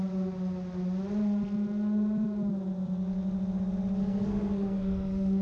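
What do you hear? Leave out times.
Multirotor drone's motors and propellers humming steadily.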